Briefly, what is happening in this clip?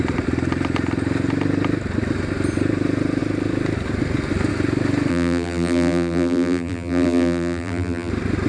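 Asian Beast 250 dirt bike's engine running loud under way, the exhaust note steady with small throttle changes.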